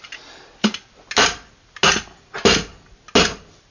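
Hammer stapler struck about five times, roughly two-thirds of a second apart, each blow driving a staple through plastic vapor barrier into the wooden framing at the base of the wall.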